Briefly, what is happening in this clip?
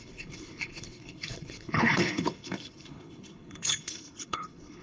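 Gloved hands handling small parts on a wooden board: soft rustling and light clicks and taps.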